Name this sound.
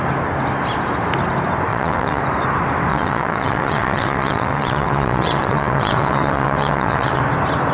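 cat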